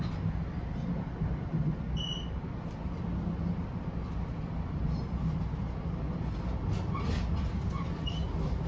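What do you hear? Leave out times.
NJ Transit Comet II/IV passenger coach running at speed, heard from inside the cabin as a steady rumble, with a few brief high squeaks and clicks scattered through it.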